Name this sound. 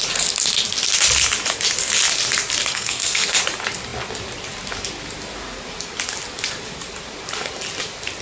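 plastic wrapper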